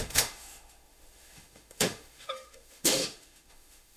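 Microwave oven door clicking open, then a few knocks and a clunk as the heated cup is taken out.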